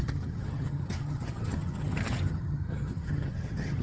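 Footsteps on frozen, snowy ground and the rustle of clothing as a man swings and flings boiling water into −20 °C air, with a few faint knocks.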